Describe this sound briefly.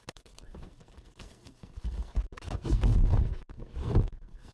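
Boxes and a silver card case being handled on a table close to the microphone.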